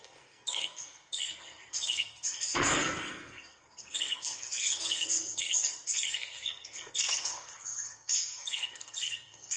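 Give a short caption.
Budgerigars chirping and chattering in a steady run of quick, short calls.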